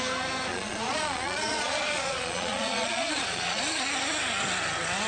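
Several small nitro (glow-fuel) engines of RC off-road buggies running hard, their overlapping high-pitched notes rising and falling over and over as the cars accelerate and brake around the track.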